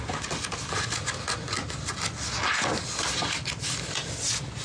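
Pages of a large picture book being turned and handled: soft paper rustles and small clicks, with a louder swish about two and a half seconds in.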